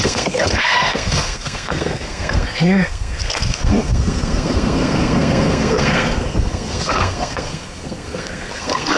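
Old Town Vapor 10 sit-in kayak launching off a muddy bank and being paddled away: scattered knocks of the paddle against the hull, with the splash and wash of paddle strokes in the water.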